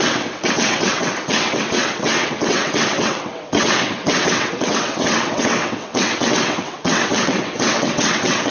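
Mascleta daytime fireworks: a dense, continuous barrage of firecracker bangs, several per second, with a brief dip just before three and a half seconds in.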